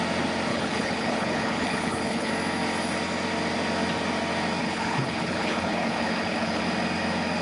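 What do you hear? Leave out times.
A motor-driven machine running steadily.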